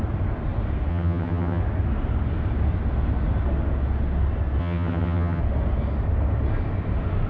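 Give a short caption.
Steady low rumble inside a cable car gondola travelling along its cable, with air noise around the cabin.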